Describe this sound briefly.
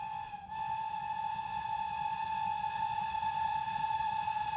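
Manor-class steam locomotive's whistle: a short toot.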